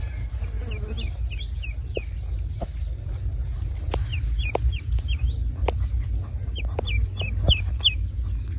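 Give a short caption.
Pekin ducklings peeping: many short, high chirps in clusters, over a steady low rumble.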